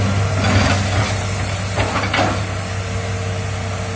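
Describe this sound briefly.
Tracked hydraulic excavator's diesel engine running steadily under load as it digs a ditch.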